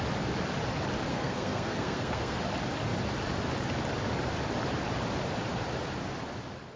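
Steady rush of flowing creek water, fading out near the end.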